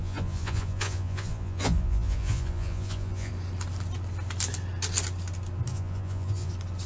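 Trading cards being handled at a table: a few light, irregular clicks and taps over a steady low hum.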